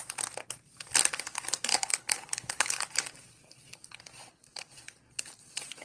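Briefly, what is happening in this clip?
Plastic dog-treat wrapper crinkling and crackling as a dog licks and bites at it, working a chew out of the packet, which is torn only partly open.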